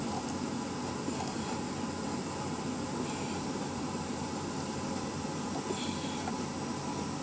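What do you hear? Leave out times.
Steady background hum and hiss like a fan or air conditioner.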